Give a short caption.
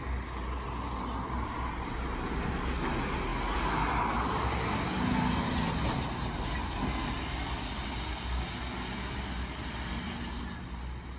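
Scania articulated lorry's diesel engine running as the lorry pulls out of a yard and drives off along the road.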